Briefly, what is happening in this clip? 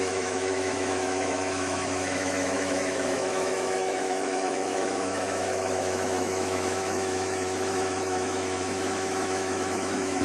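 Superfogger TH 160 portable thermal fogger's pulse-jet engine running steadily while discharging fog: a loud, even, pitched drone.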